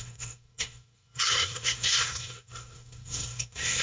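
Cardboard pieces being handled, rustling and scraping in several short bursts, with a longer stretch of rustling about one and a half seconds in.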